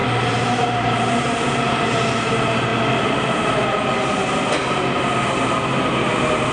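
Kawasaki 7000-series metro train pulling into a station and slowing, its traction motors giving several steady whining tones that drift slightly down in pitch over the rush of wheels on rail. A brief click about four and a half seconds in.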